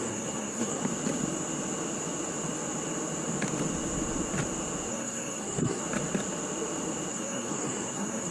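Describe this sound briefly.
Small birds landing and pecking at sunflower seeds on a wooden feeder floor.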